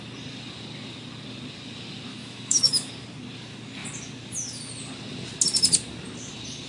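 Hummingbird calling: two short bursts of rapid, very high-pitched twittering chips about three seconds apart, with a softer falling call between them, over a steady low background hum.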